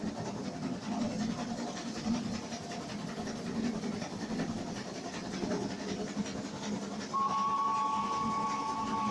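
Kp4 narrow-gauge steam locomotive running with steam hissing from its cylinder drain cocks. About seven seconds in, its steam whistle starts a long two-note blast, the loudest sound here.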